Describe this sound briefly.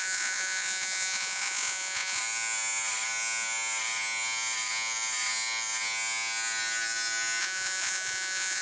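Small Wahl electric hair clipper running steadily, buzzing as it trims the hair at the nape, its tone wavering slightly now and then.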